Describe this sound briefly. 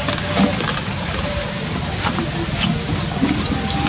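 Scattered light rustles and clicks of a black plastic bag being grabbed and lifted, over a faint steady outdoor background.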